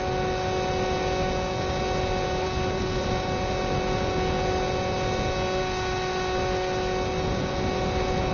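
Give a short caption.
Electric motor and propeller of a Sky Eye RC FPV plane, heard from its onboard camera, whining at a steady high pitch under constant throttle.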